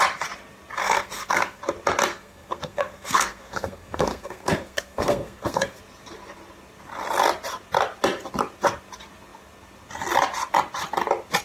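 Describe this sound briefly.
Scissors snipping through thin card, cutting small triangles out of its edge.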